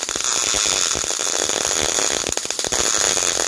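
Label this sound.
MIG welder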